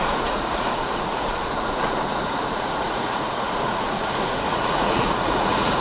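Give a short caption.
Whitewater rapids rushing steadily around a canoe running through them, a constant roar of water without a break.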